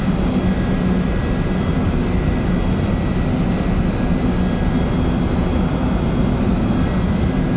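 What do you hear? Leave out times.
Air handling unit fed by chilled water running steadily: an even, continuous machine drone with a strong low hum and a faint steady high whine.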